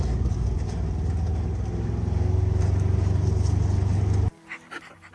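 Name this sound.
vehicle engine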